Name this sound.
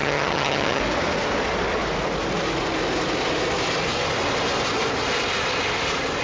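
jet airliner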